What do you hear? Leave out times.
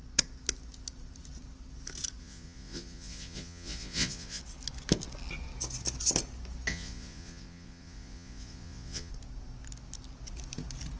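Scattered small clicks and taps of fingers and tweezers working a circuit board and its wires into a plastic headphone earcup.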